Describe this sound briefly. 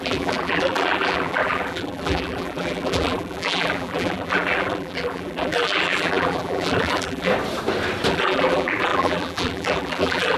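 Table football play on a Garlando table: irregular clacks and knocks as the ball is struck by the plastic figures and the steel rods are slid and spun.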